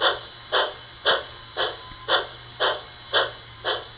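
Steam locomotive exhaust chuffing at a steady pace, about two faint chuffs a second, as a train works slowly through the yard.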